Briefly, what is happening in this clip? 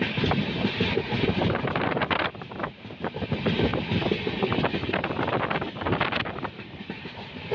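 Diesel-hauled express train running at speed, heard from an open coach door: steady rush of wheels and wind with frequent sharp wheel knocks. Late on.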